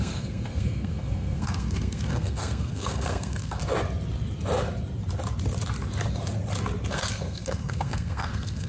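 A pit bull gnawing and tearing at the fibrous husk of a whole young coconut: irregular crunching, ripping and crackling as the husk is pulled apart, over a steady low rumble.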